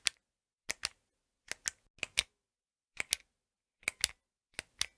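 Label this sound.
pen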